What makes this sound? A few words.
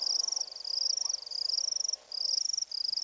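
insect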